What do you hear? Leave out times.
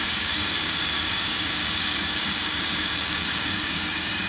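Electric drill spinning a round chainsaw file against the cutters of a Stihl Farm Boss chain: a steady high motor whine with the file grinding on the steel teeth.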